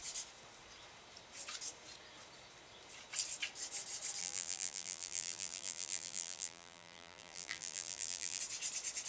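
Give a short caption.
Hand drill friction fire: a dried cattail-stalk spindle spun back and forth between the palms in a wooden fireboard's notched socket, making a rapid scratchy rubbing.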